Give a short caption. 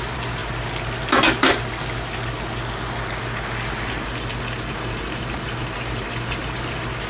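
Pork adobo with potatoes and boiled eggs sizzling quietly and steadily in a frying pan, with a metal spoon clinking sharply against the pan a few times as the food is stirred and turned.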